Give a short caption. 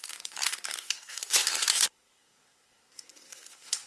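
Thin plastic candy-kit bags crinkling and tearing as they are handled and opened, in irregular bursts.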